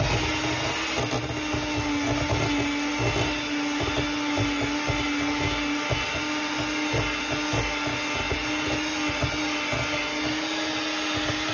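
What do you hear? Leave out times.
Electric hand mixer running steadily on a low speed, its beaters creaming butter and sugar in a bowl, with a few sharp knocks of the beaters against the bowl.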